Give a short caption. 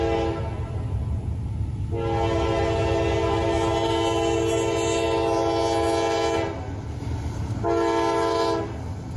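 CSX freight locomotive's multi-chime air horn sounding the grade-crossing signal.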